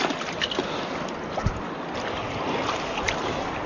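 Steady wash of moving water, with a few faint clicks and one soft low thump a little under two seconds in.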